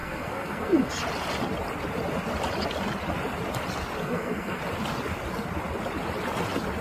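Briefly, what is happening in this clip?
Steady rushing of a shallow mountain stream running over rocks and around ice.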